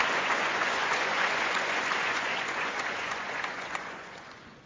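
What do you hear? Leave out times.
Audience applauding, a dense clatter of many hands with sharp individual claps standing out.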